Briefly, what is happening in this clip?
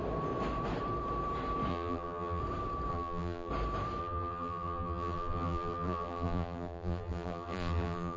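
Toronto subway train running through a tunnel with a steady rumble.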